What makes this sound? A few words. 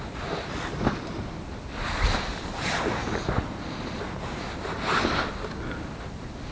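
handling noise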